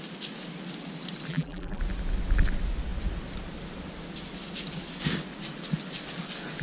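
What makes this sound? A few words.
microphone rumble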